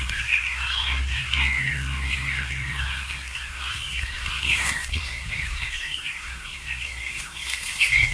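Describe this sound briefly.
Many small birds chirping continuously, a dense chorus of short rapid chirps.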